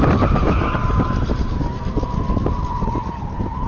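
Tires on a 1979 Pontiac Trans Am WS6 squealing in one long squeal through a hard corner, sagging slightly in pitch. Underneath, the car's 400 V8 runs under load.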